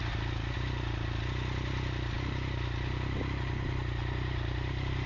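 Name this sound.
motorcycle exhaust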